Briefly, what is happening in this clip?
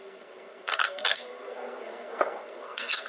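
Helios 44M-6 camera lens handled and turned in the hands, its metal rings and mount adapter giving sharp clicks and rattles. The clicks come in small clusters.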